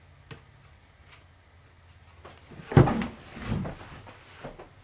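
Skateboard deck set down on a wooden-topped table with a sharp thump about three seconds in, followed by a softer second bump and small handling knocks.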